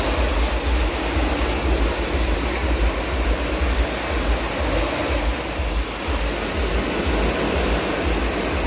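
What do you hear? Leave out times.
Sea surf breaking on a beach, a steady rushing noise.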